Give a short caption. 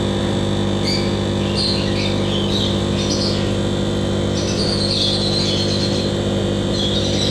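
Steady low hum of an aquarium air pump running, with small birds chirping in scattered bursts over it.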